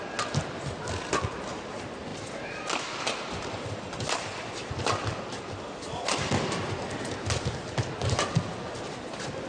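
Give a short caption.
Badminton rally.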